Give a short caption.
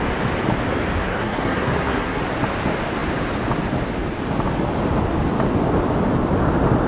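Steady surf washing onto a sandy beach, with wind rumbling on the microphone.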